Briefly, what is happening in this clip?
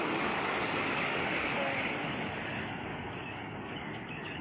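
Small waves breaking and washing up a sandy beach in a steady hiss of surf.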